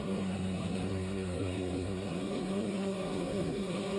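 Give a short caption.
Kawasaki ZX-6R's inline-four engine running at steady revs.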